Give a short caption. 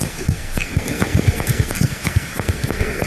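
Fingertips coated with the sticky resin of a yōkai kemuri toy, pressed together and pulled apart again and again right at a dummy head's ear: a soft, continuous, irregular crackle of tiny sticky clicks.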